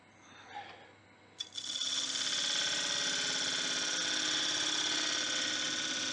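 Bowl gouge cutting the inside of a spinning wooden bowl on a lathe: a steady, loud shearing hiss of the cut that starts about one and a half seconds in and stops sharply near the end.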